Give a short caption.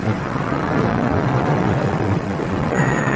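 Military radio static hissing on an open channel between transmissions, with faint whistles gliding in pitch.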